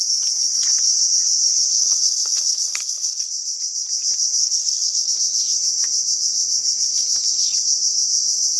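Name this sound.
insects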